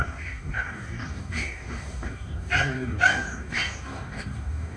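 A series of short animal calls, several in quick succession around the middle.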